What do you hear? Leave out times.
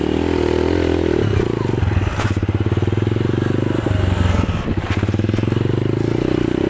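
Dirt bike engine running at low, fairly even revs as the bike is ridden along a narrow grassy trail, its pitch rising and falling slightly.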